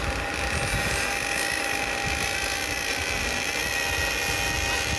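Radio-controlled touring cars running laps on an on-road track: a steady high whine that wavers in pitch as the cars speed up and slow down.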